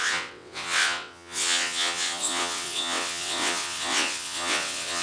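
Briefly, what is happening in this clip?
Single-edge razor blade scraping cured excess resin off a fiberglassed wing surface in fast, short strokes.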